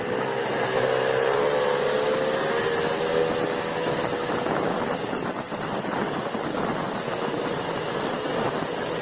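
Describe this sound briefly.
Small two-stroke moped engines running on the move, their pitch wavering up and down as the throttle changes, over a steady rush of wind noise.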